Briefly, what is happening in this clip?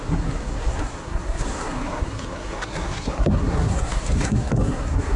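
Water sloshing against a plastic kayak hull while wind buffets the microphone.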